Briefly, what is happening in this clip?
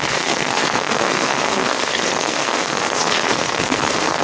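Steady rain falling: a dense, even hiss of many small drops, with a few soft low thumps now and then.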